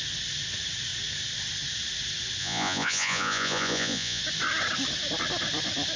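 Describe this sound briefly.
Steady drone of insects.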